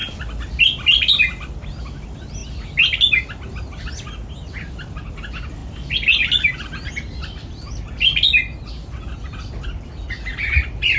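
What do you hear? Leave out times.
Caged red-whiskered bulbuls singing.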